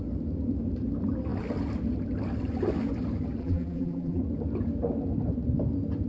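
Water splashing and sloshing in an inflatable paddling pool as a child moves about and climbs out, mostly in the first half, over a steady low rumble.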